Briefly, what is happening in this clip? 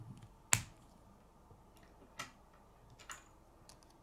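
Plastic K'nex rods and connectors clicking and snapping together as they are handled and fitted by hand: irregular sharp clicks.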